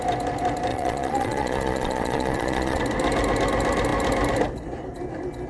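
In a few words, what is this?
sewing machine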